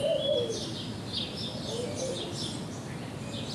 Sound effects > Animals
Sparrows doves 01 2022.04
Strong, noisy ambience. Sparrows and doves from the neighborhood. Morning recording if i recall.
ambience, birds, dove, sparrow